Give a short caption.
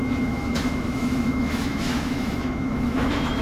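London Underground S7 stock (Bombardier Movia) train running, heard from inside the carriage: a steady hum with a thin high tone over it. A few clicks and knocks come through.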